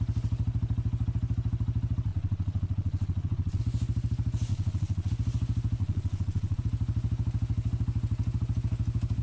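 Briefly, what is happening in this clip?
CFMoto CForce 500 ATV's single-cylinder engine idling steadily close by, with faint clinks and knocks as a tow strap is wrapped around a log.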